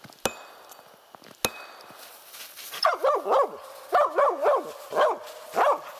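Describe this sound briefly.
Hunting laika barking in quick runs of two to four barks, baying at a pine marten up a birch tree.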